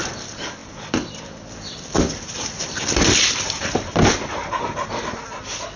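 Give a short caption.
Kelpie dogs panting, broken by scattered sharp thuds and scuffs.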